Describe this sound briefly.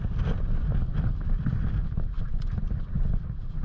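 Wind buffeting the microphone as a mountain bike rolls over frozen snow and loose rocks, with frequent clicks and rattles from the bike and tyres.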